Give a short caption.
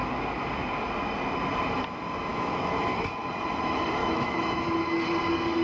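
TGV Duplex double-deck high-speed trainset rolling past along the station platform.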